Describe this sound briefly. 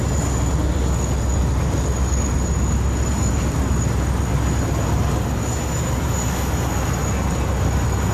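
Slow-moving CSX freight train: diesel locomotive rumble and rolling hopper and tank cars.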